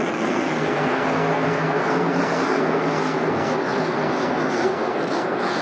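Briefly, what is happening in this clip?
Grave Digger monster truck's supercharged V8 engine revving hard and continuously, the pitch rising and falling as the throttle is worked.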